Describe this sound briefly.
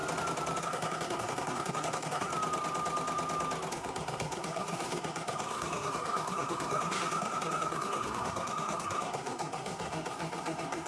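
CNY E900 portable embroidery machine running, stitching a design: a rapid, even chatter of needle strokes under a motor whine that steps up and down in pitch several times.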